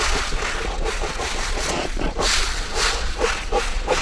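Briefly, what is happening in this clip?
A person blowing in a series of short breathy puffs across a small pile of oilseed rape seed, winnowing off the chaff and empty pods.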